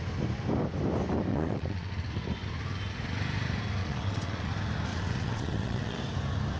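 Steady low drone of an auto-rickshaw's small engine running in slow city traffic, heard from aboard the rickshaw, with general road-traffic noise around it.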